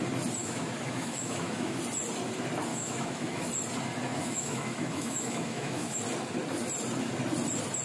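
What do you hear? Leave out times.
Heidelberg sheet-fed offset printing press running at production speed.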